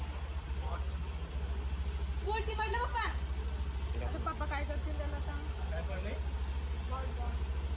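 An engine running steadily nearby, a deep low throb with a fast even pulse, under brief bits of people's voices.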